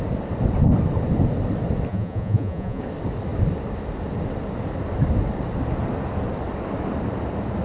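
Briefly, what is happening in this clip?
Thunder rumbling.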